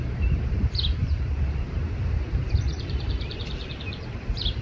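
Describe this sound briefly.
Wild birds calling.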